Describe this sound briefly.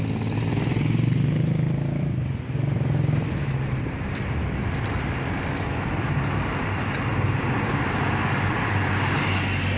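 Roadside traffic on a highway: motorcycle tricycles and other vehicles drive past with their engines running over steady road noise.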